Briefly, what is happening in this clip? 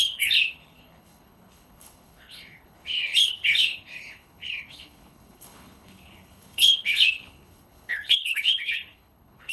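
Red-whiskered bulbul singing.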